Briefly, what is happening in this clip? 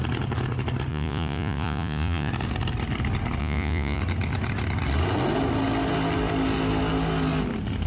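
Loud drag racing car engines running at the starting line, a deep steady rumble under everything.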